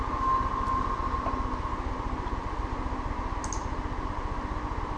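Steady background hum and hiss of room tone, with a faint steady tone running through it and two small ticks, about a second in and near four seconds in.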